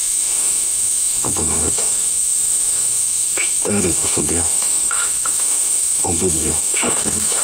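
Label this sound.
torque wrench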